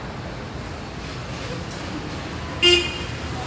Soundscapes > Urban
Street sounds in Cali Colombia - vendors, motorcycles and people. Recorded with "Shure MV88+", Date: 2024-11-21 09:36
field-recording, language, people, Spanish, street, traffic